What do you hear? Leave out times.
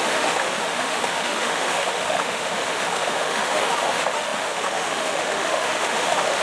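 Water cascading over rocks in a small stream or waterfall, a steady rushing and splashing.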